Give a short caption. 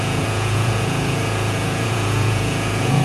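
Steady low mechanical hum of a running motor or engine.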